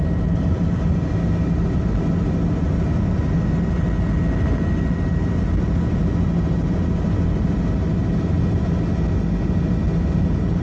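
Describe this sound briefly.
Helicopter's engine and rotor running steadily, heard from inside the cabin: a constant low hum with a few steady higher whining tones over it.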